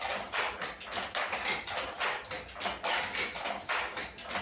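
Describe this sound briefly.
Wooden handloom clacking rhythmically as the weaver pulls the shuttle cord and beats the reed against the cloth. The knocks of wood on wood and the shuttle's clatter come fast and unevenly.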